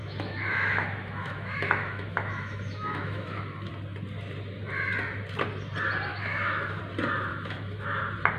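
Boiled egg grated on a metal box grater: a run of short rasping strokes, with a few sharp clicks of the grater against the plate.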